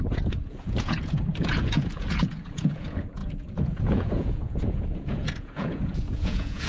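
Wind buffeting the microphone on an open fishing boat at sea, with a constant low rumble and irregular knocks and splashes against the hull.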